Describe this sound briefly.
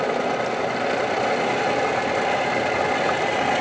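Tree vertical knee mill running, a steady mechanical hum from its motor and head with a faint steady whine in it.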